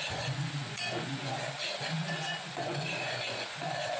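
Onion paste frying in hot oil in a metal pot, sizzling while a spoon stirs it, with a few knocks and scrapes of the spoon against the pot.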